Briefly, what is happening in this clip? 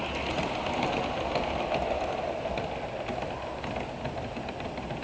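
Electric model train running on the layout track: a steady running hum with light irregular clicking of the wheels on the rails.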